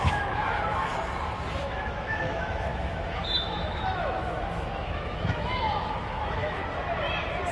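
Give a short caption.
Youth soccer game inside a sports dome: players and spectators calling out.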